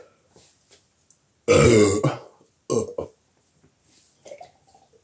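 A loud, deep burp from a person who has been chugging cans of cola, about one and a half seconds in, followed a second later by a shorter two-part burp.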